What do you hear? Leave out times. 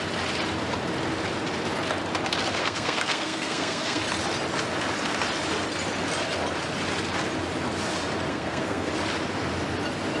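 Liebherr 954 long-front demolition excavator at work: its six-cylinder diesel runs steadily under load, with scattered cracking and knocking of concrete as the tool breaks into the building and rubble falls.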